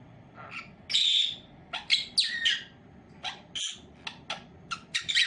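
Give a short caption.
Caged pet parrot chirping and squawking: quick runs of short, high-pitched calls broken by brief pauses.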